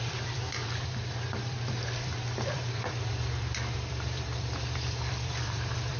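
Diced raw chicken sizzling in hot oil in a wok while a plastic spatula stirs it, knocking and scraping against the pan several times. A steady low hum runs underneath.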